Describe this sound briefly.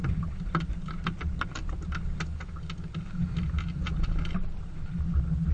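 Choppy lake water slapping against a small boat's hull in quick, irregular splashes, over a steady low rumble.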